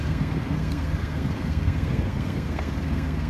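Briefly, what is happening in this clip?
Alberg 30 sailboat's inboard engine running steadily under way.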